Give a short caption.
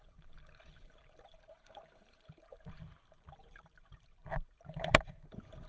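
Muffled water sounds heard from underwater as swimmers kick and stroke past, with several swells of churning water and a few sharp knocks.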